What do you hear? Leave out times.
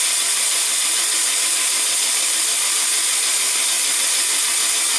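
Twenty-year-old Craftsman bandsaw running steadily, its blade cutting lengthwise through a tea olive log to make knife-handle scales. The sound is a steady, even hiss and whir.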